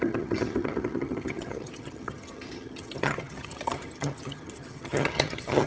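Hands turning raw chicken wings in a sauce-coated plastic bowl: soft wet squelches and slaps of skin and sauce, coming as scattered short strokes and thickest in the second half.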